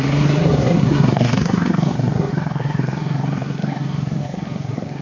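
Engine of a passing motor vehicle: a low drone that swells about half a second in, then slowly fades.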